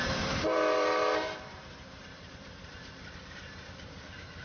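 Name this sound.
train horn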